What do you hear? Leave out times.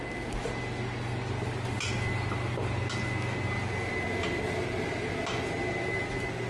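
Steady low hum of a kitchen appliance.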